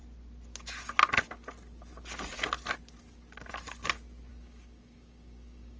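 Paper rustling as the pages of a book are handled and turned, in three short bursts.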